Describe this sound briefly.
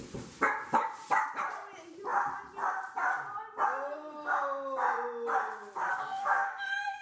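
A dog barking repeatedly.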